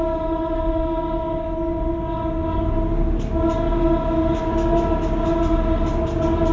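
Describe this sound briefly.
KiHa 52 diesel railcar idling at a standstill: a low engine rumble with a steady, held whine on top, and faint irregular ticking.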